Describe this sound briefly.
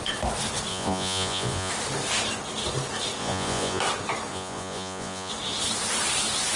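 Hands working yeast dough on a kitchen board: irregular rubbing and pressing with scattered small knocks, over a faint steady hum.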